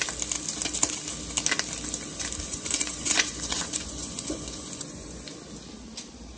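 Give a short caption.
Thick-cut bacon sizzling and crackling in a frying pan.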